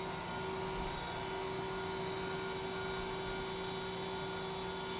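Moore No. 2 jig grinder's high-speed grinding spindle running steadily with the wheel raised clear of the work: a steady high hiss with a few constant hum tones underneath.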